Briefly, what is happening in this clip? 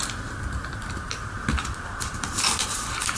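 Origami paper being folded and pressed by hand: irregular crisp crinkles, rustles and short scrapes as fingers run along the creases, over a steady faint background noise.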